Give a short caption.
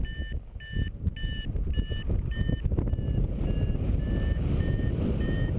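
Paragliding variometer beeping in short repeated tones whose pitch drifts slowly up and down: the sign that the glider is climbing in lift.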